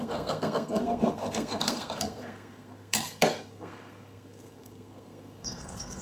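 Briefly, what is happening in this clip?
Knife and fork cutting and scraping on a ceramic plate, with a few sharp clinks.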